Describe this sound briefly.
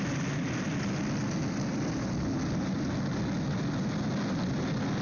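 Small engine of a motorised rail trolley running steadily.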